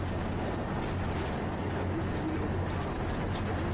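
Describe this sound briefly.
A 2002 Blue Bird transit bus under way, heard from inside the cabin: its Cummins ISC diesel engine runs at a steady low hum over road noise, with scattered light rattles and clicks.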